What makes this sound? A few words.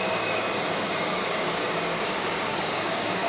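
vacuum cleaner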